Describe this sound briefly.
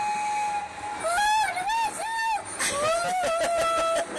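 A coin-operated kiddie train ride's recorded train sounds.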